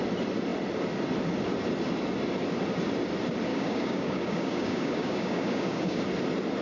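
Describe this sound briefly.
Freight train of tank wagons rolling past close by: a steady rumble of steel wheels on rail that does not let up.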